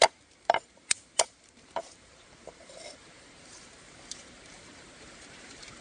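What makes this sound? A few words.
cleaver chopping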